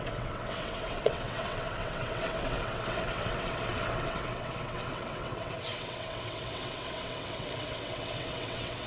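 Interior engine, road and wind noise of a Saab 9-3 2.0t police car running at highway speed, a steady drone with a low engine hum. A single short sharp click about a second in, and a brief hiss about five and a half seconds in.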